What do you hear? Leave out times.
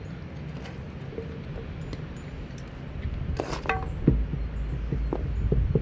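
Hands scooping and mixing chopped raw vegetables (cauliflower, carrot, celery, pepper) on a metal tray: a dense, wet rustle full of small clicks.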